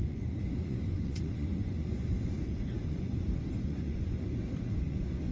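Steady low rumble of a Boeing 737-800's CFM56-7B engines and airflow as heard inside the passenger cabin, with a faint steady whine and a single sharp click about a second in.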